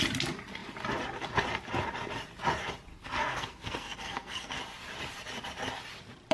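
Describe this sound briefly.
A sponge scrubbing a soapy kitchen sink basin in uneven rubbing strokes.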